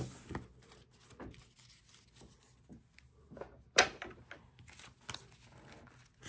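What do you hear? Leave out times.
Stacks of trading cards being handled and put away: irregular rustling and crinkling.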